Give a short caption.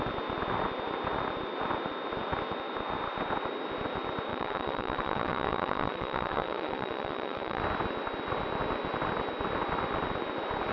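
RC foam plane's electric motor and propeller whining steadily in flight, heard through the onboard camera with heavy wind rush on the microphone.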